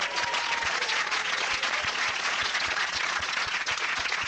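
A crowd applauding after a group sing-along, many hands clapping at once. A single voice trails off on a falling note in the first second.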